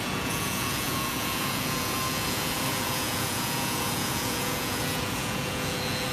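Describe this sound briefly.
Joway P-3200EU two-blade sliding table panel saw running steadily.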